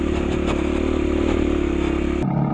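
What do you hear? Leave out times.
Motorcycle engine running at a steady speed, with scattered clicks and clatter from the rough road.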